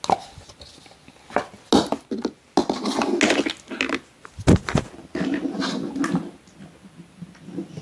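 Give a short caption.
Handling noise from a handheld camera being moved about and set down facing up: rubbing and rustling with several sharp knocks.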